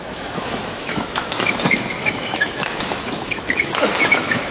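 Badminton rally: rackets striking the shuttlecock and players' shoes thudding and squeaking on the court, a quick run of sharp clicks and short squeaks.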